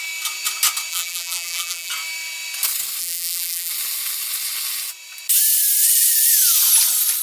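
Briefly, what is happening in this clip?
Electric arc welding on steel, crackling and hissing in several short runs with brief pauses.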